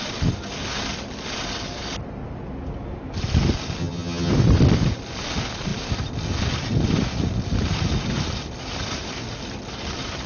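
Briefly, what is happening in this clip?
Hoist chain and the metal launcher hardware clicking and rattling as a Rolling Airframe Missile is lowered into its launcher, with wind on the microphone. There are a few heavier low thumps.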